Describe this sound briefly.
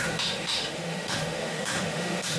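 Blacksmith's hammer striking red-hot round steel bar on an anvil, forging the bit of a pair of flat-bit tongs.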